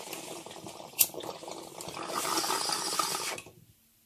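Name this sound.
bong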